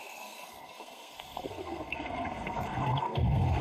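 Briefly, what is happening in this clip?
Scuba regulator breathing underwater.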